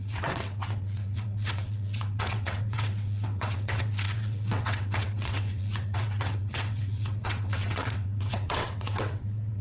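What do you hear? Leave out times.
Tarot cards being shuffled and handled off-camera: irregular soft riffles, flicks and taps, a few sharper clicks standing out, over a steady low electrical hum.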